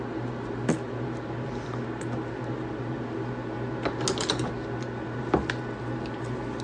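Steady hum of a small electric desk fan, with a few light clicks and clatters of small objects being handled: one click about half a second in, a quick run of clicks midway, and another click about five and a half seconds in.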